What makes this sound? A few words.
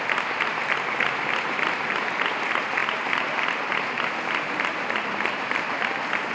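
applause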